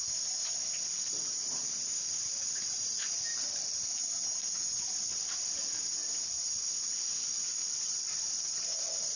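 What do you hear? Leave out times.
A steady, high-pitched drone from a chorus of insects.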